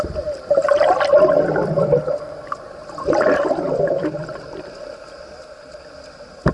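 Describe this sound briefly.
Muffled underwater sound picked up by a submerged camera: water gurgling in several long surges, over a faint steady hum.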